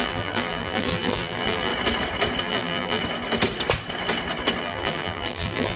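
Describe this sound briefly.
1923 Fairbanks Morse 3 hp Z single-cylinder hit-and-miss engine running.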